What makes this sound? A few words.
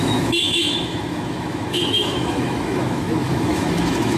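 car horn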